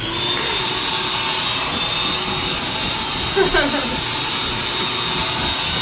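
Electric air pump running steadily to inflate an air mattress, a constant blowing motor noise with a steady high whine.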